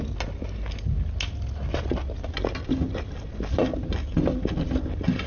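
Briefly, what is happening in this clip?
Close-up eating sounds: fingers mixing rice on a steel plate, chewing, and a crisp papad being broken, giving many small clicks, scrapes and crunches.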